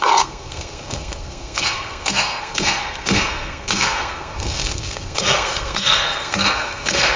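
Hatchet poll striking a plastic felling wedge in a tree's back cut. About a dozen sharp whacks, roughly two a second from about one and a half seconds in, driving the wedge to tip the tree over.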